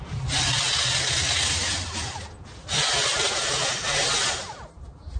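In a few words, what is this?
hedge trimmer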